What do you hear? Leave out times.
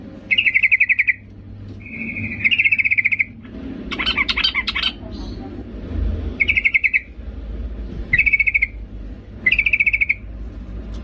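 Female yellow-vented bulbul calling to males.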